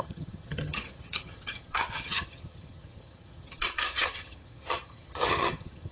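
Handling noise: scattered sharp clicks and knocks of hard objects being moved, with a longer clattering rustle a little after five seconds in.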